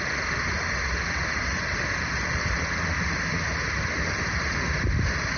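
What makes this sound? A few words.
insect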